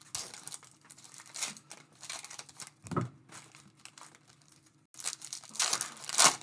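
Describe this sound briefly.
Foil trading-card pack wrappers being torn open and crinkled by hand as the cards inside are pulled out and shuffled.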